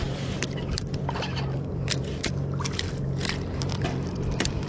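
Water sloshing and dripping as a small hooked bass is lifted out of the lake to the side of a kayak, with four sharp clicks and knocks from the rod and tackle.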